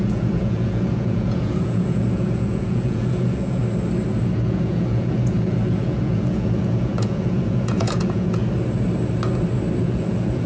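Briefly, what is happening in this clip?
A table knife spreading ketchup on toast, with a handful of sharp clinks as the blade knocks against the ceramic plate and pot, over a steady low hum.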